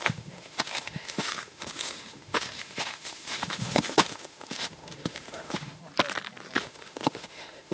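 Irregular footsteps crunching and scuffing over loose rock and gravel on a mountain trail while climbing.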